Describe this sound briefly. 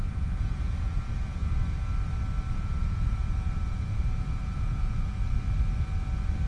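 Skyhunter FPV plane's electric motor and pusher propeller whining steadily at cruise throttle, with several steady high tones, over a heavy low rumble of wind noise.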